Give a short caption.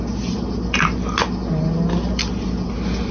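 A person sniffing an air freshener through the nose.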